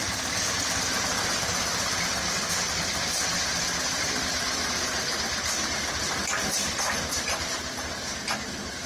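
1951 Ford 8N tractor's four-cylinder engine running at low, steady speed as it drives off, growing gradually fainter. A few short clanks come through near the end.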